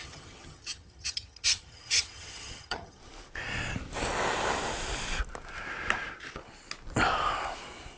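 Hands handling a thin plastic scooter shroud and small items on a workbench: a few sharp clicks and taps in the first half, then about a second of scratchy rubbing on the plastic around the middle, and a dull knock later.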